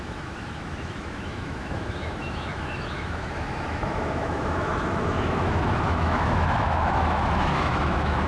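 A distant engine swells and fades, loudest about six and a half seconds in, over a steady low hum.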